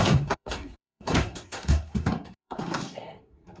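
A pedestal fan being smashed: loud bangs and clatter, with a raised voice over them. The sound drops out abruptly twice in the first second or so.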